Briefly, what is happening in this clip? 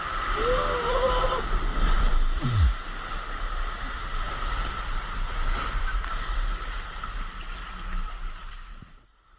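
Water rushing and sloshing with wind on the microphone during a ride down a water slide.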